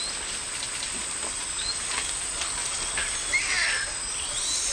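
Tropical forest ambience: a steady high insect drone with scattered short bird chirps, and a brief warbling bird call about three and a half seconds in.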